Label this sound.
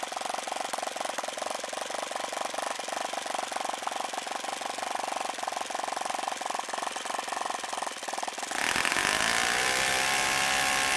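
model engine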